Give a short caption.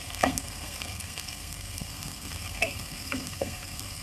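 Sliced button mushrooms sizzling gently in a nonstick frying pan.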